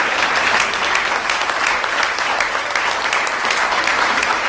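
A roomful of people applauding, many hands clapping steadily.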